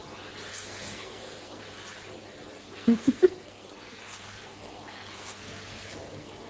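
Vacuum cleaner running with its hose nozzle drawn over a dog's coat: a steady hiss and hum with repeated swishes. A brief louder sound breaks in about three seconds in.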